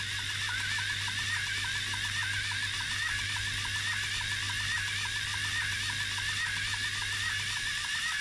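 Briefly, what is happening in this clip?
LEGO Technic motors driving a bank of pneumatic pumps in a steady mechanical whirr with a fast, wavering high edge.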